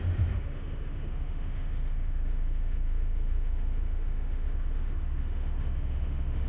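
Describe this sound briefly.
Wind buffeting the microphone as a low, uneven rumble, with occasional light knocks and clicks from the phone being handled.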